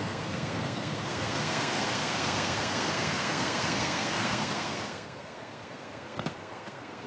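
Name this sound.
stream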